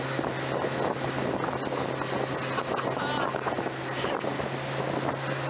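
A passenger boat's engine runs steadily under way, giving a constant low hum under a rushing wash of wind and water noise.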